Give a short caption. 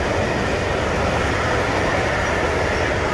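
Two EMD GT26CW diesel locomotives passing, with their EMD 645 two-stroke diesel engines droning and an air horn sounding.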